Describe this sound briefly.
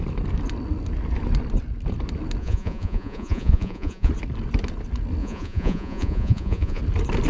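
Mountain bike riding fast down a dirt trail: a steady rush of tyre and wind noise with frequent rattles and knocks as the bike goes over rough ground.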